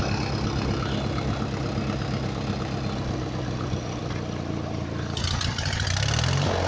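A 14-horsepower riding lawn mower engine running steadily, then getting louder and rougher about five seconds in.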